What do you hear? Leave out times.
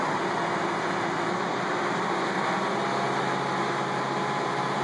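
Diesel engine of a Lull telehandler running steadily, changing pitch a couple of times as the boom works the forks down onto cardboard in a steel dumpster.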